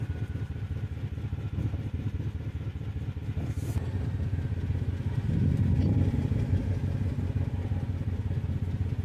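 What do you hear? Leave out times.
A small vehicle engine running steadily while driving slowly, with a rapid low pulse.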